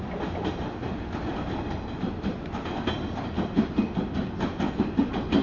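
Hanshin 7861-series 'Akado' electric train running away along the track, its wheels clicking over rail joints and points. The clicks grow sharper and more frequent from about two seconds in, at roughly three a second, over a steady rumble.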